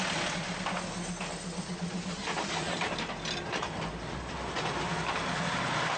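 State Railway of Thailand diesel railcar creeping past at close range, its underfloor diesel engine running with a steady drone and scattered clicks and knocks from the wheels and running gear.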